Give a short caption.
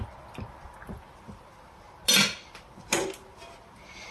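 A metal spoon stirring chicken in a non-stick frying pan, with scattered clinks and scrapes against the pan.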